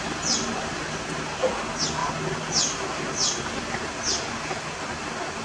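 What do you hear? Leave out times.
A bird chirping.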